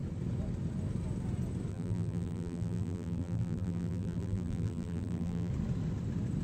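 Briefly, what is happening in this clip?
Engines of a slow-moving column of many motorcycles running together, making a steady low noise.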